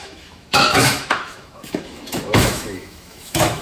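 Three sharp knocks of kitchenware being handled: the first a little under a second in, the loudest just over halfway, and the last near the end.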